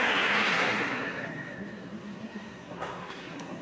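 Audience applause dying away over the first second or so, then a hushed hall with a single short knock about three seconds in.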